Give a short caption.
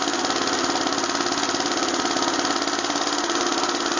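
Hand-guided embroidery machine running at a steady speed while stitching gold thread into satin: a continuous mechanical whir.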